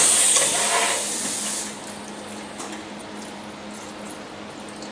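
Water squirted from a squeeze bottle onto a hot, freshly TIG-welded broken bolt, hissing loudly for about two seconds as the metal is quenched, then settling to a quieter hiss.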